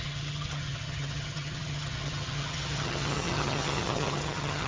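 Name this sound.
waves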